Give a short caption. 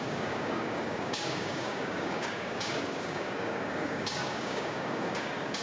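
Steady loud din of sheet-metal handling machinery on a car-body press line, with about ten short sharp noises at uneven intervals.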